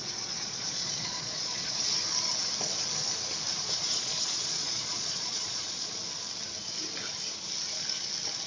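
Chicken and potato stew simmering in an aluminium pot, a steady faint hiss, while raw rice is poured into it from a plastic bowl.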